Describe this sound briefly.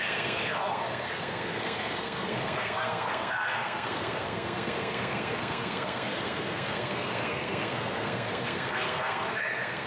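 Radio-controlled off-road race cars running laps on an indoor dirt track: a steady mixed din of small motors and tyres echoing in a large hall, with voices talking over it.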